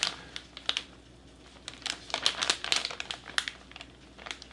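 Plastic flameless ration-heater pouch crinkling as it is held and squeezed in the hands, in irregular spells of crackles with short pauses between them.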